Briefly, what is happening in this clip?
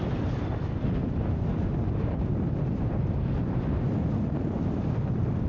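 Gale-force wind buffeting the microphone: a loud, continuous low rumble that rises and falls with the gusts.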